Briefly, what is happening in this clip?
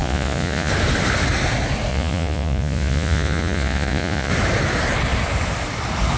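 Small sea waves breaking and washing up a sandy beach, with wind buffeting the microphone.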